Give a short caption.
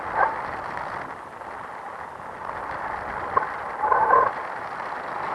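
Steady wind rushing over the camera microphone in flight.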